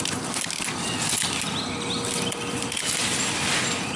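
Scissors snipping through sweet potato vines: a series of short, sharp clicks at irregular intervals, with the leafy vines rustling.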